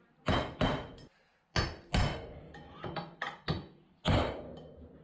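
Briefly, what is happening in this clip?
Hammer driving a steel pin punch to knock the bearing races out of a 1965 Toyota Land Cruiser FJ45 front wheel hub, worked a little on either side. A dozen or so sharp metallic taps at an uneven pace, each with a brief ring.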